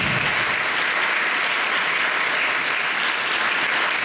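An audience applauding steadily after a speech, with a brief low thump at the very start.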